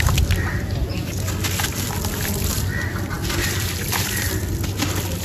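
Wet sand-cement chunks crumbled by hand in a tub of water: water sloshing, with many short gritty crackles and small splashes as pieces break apart and fall in.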